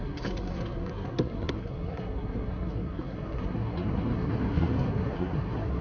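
Steady low outdoor rumble of wind and water, with a few short splashes and clicks between about a half and one and a half seconds in as a live mullet is grabbed out of a bait bucket.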